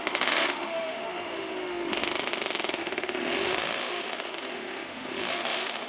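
Dirt bike engines revving, the pitch rising and falling several times.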